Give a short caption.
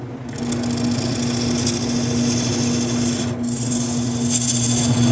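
Wood lathe running with a steady motor hum.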